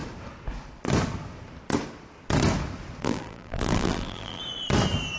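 Aerial firework shells bursting overhead: about nine sharp bangs, roughly one every half second to a second, each trailing off in an echoing rumble. About four seconds in, a falling whistle begins.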